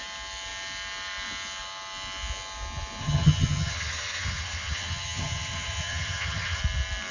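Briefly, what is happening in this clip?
Small electric clippers buzzing steadily as they are worked around a mule's poll and ears. Several dull low thumps come and go over the buzz.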